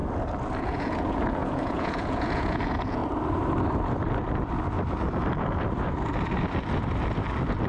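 Steady wind buffeting the microphone over the rumble of freebord wheels rolling fast on asphalt, with small clicks from the road surface.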